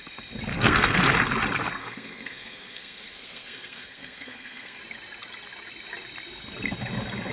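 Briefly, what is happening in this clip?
Scuba diver's breathing through a regulator underwater.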